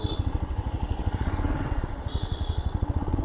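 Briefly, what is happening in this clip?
Motorcycle engine running while riding, with a steady, even exhaust beat.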